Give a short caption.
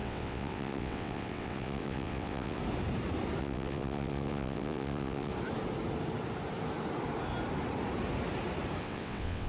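Steady rushing noise of surf and wind, with no distinct events.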